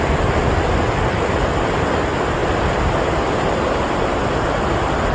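Shallow river rapids rushing steadily over rocks.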